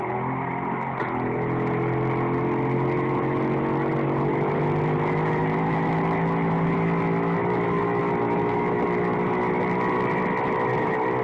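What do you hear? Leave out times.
Honda Monkey's small single-cylinder four-stroke engine pulling up a very steep grade.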